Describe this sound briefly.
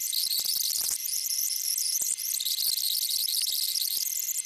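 Loud hiss and crackle from a badly tracking videotape playback, with a steady high tone and scattered clicks.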